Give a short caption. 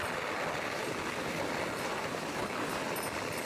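Dog sled running over packed snow behind a team of Siberian huskies: a steady rushing hiss of the runners on the snow, with the rattle of the moving sled.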